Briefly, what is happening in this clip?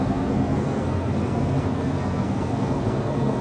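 Steady mechanical hum and rushing air of running industrial equipment, with several steady tones.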